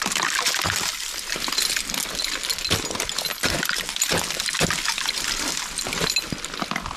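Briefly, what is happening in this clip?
Ice and crusty snow crunching and breaking underfoot, with many irregular crisp crunches and glassy clinks.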